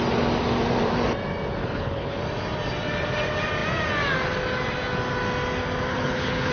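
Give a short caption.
Radio-controlled Sea-Doo RXP jet ski model's brushless motor and flex-shaft drive whining steadily at speed, over a hiss of water spray.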